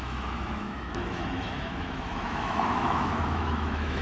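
Wind rumbling on a phone's microphone while walking: a steady low rumble with a hiss above it.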